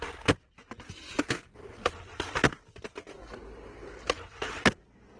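Skateboard rolling on wet concrete, its wheels running under a string of sharp clacks from tail pops and landings. The loudest impact comes about half a second in, with several more spread through the rest.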